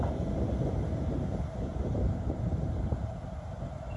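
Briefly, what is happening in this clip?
Heavy diesel road-work machinery, a dump truck and the yellow machine working behind it, running steadily with a heavy low rumble.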